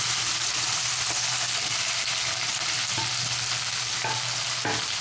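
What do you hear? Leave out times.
Sliced onions sizzling in hot oil in a metal kadai, stirred with a silicone spatula.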